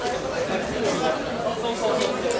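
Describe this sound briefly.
Chatter of several people talking over one another in a large hall.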